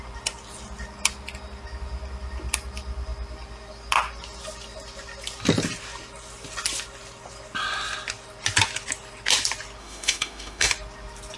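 Light, scattered clicks and taps of laptop parts and tools being handled: tweezers put down, then a laptop battery pack laid into the plastic chassis, with the sharpest clicks about eight and a half to ten and a half seconds in.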